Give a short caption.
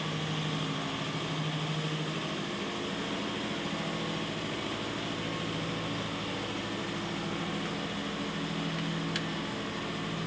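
JCB 535-140 telehandler's diesel engine running steadily while the hydraulics raise and extend the boom.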